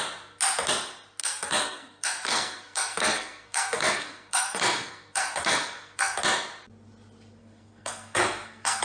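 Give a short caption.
Table tennis ball in a fast solo rally against a thin MDF rebound board.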